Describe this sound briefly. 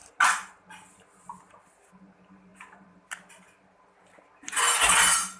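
Cutlery and dishes clinking and scraping in a scatter of short, sharp sounds.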